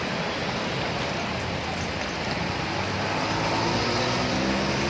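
Steady city street noise, mostly road traffic, with no single sound standing out.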